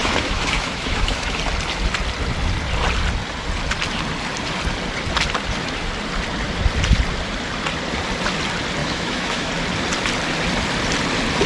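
Water running over a low concrete weir in a river channel: a steady rush with small splashes.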